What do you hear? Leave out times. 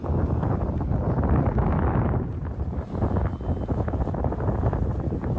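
Strong gusty wind buffeting the microphone, a loud, uneven rumble that rises and falls with the gusts throughout.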